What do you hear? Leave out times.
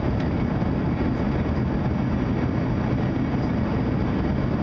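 Steady, loud cabin drone of an Embraer ERJ-145 regional jet in flight: the whoosh of airflow over the fuselage mixed with the hum of its twin rear-mounted turbofan engines, holding level throughout.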